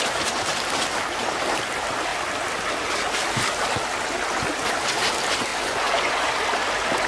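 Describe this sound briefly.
Small woodland creek running over rocks, a steady rushing and trickling.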